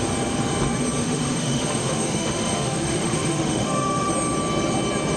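Helicopter running on the ground at close range: a loud, steady high whine over a constant rushing rumble of the engine and rotor.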